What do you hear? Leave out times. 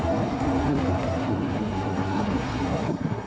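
Heritage tram passing on street track, its wheels rumbling and clacking over the rails.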